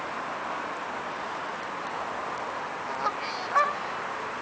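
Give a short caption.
Canada geese honking.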